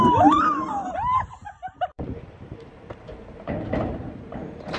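A woman's high, sliding scream lasting about a second and a half, then cut off suddenly. After it, only quieter background noise with a few faint knocks.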